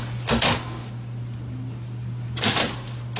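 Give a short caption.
1953 Royal Quiet De Luxe portable manual typewriter being typed one-handed: type bars striking the platen in uneven runs of sharp clacks, word by word.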